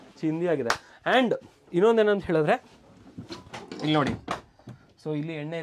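A man speaking in short phrases with pauses between them.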